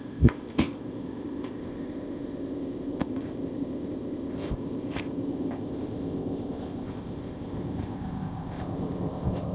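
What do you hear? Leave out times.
Frigidaire side-by-side refrigerator running with a steady hum made of several tones, with a few scattered clicks and knocks.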